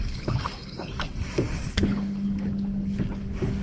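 A bass boat's electric trolling motor comes on about halfway through and hums with a steady low tone, over a low rumble of wind and water against the hull and a few light knocks.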